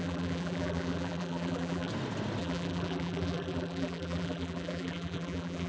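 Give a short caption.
P-47 Thunderbolt's Pratt & Whitney R-2800 radial piston engine running at low power on the ground, with the propeller turning.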